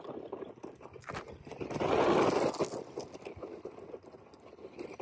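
A Hosim X03 1/14-scale RC truck's small brushed electric motor and gears whining as it drives over loose gravel, its tyres crunching and scattering stones. The sound swells to its loudest a little after two seconds in, then fades.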